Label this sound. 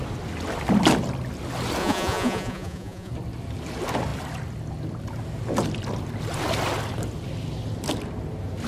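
lake waves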